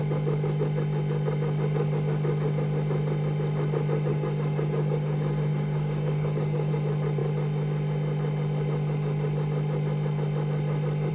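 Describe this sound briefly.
Emco Unimat 3 mini mill running steadily with a steady motor hum and whine.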